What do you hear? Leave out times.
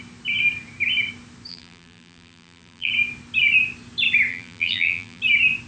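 A small songbird singing in repeated phrases of quick, falling chirps: six runs of several notes each, with short pauses between. A faint steady hum runs underneath.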